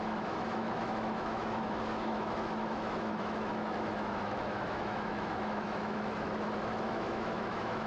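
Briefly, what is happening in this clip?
Kawasaki SX-R 1500 stand-up jet ski's four-stroke four-cylinder engine running under way at a steady throttle, a loud constant drone that holds one pitch throughout.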